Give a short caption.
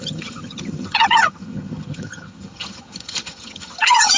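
An animal whining in a string of short, high calls that rise and fall.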